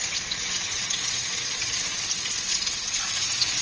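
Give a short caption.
Spice-marinated chicken pieces frying in hot coconut oil in a pan: a steady sizzle with fine crackling.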